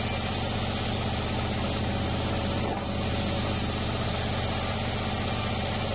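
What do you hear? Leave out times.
Large vertical band sawmill running steadily while its blade rips a cananga (ylang-ylang) log into thin stick-sized beams, with a few brief dips in level.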